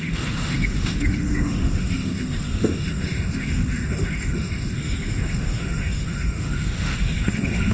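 A high-pitched chirp repeated evenly about five times a second for several seconds, over a low steady haze of outdoor ambience and handling noise.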